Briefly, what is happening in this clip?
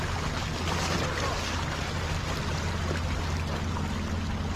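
Sea swell washing and splashing over a low sandstone rock ledge, surging and easing, over a steady low hum.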